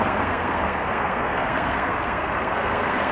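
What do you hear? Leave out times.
Steady hiss of heavy rain.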